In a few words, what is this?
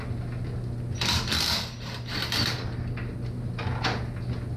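impact wrench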